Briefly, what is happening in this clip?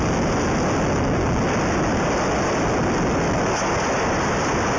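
Jump plane's engine droning steadily in the cabin.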